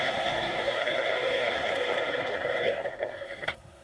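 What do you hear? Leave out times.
Large-scale RC Hidromek 640WL wheel loader working.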